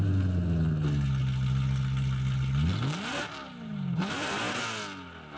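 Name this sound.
car exhaust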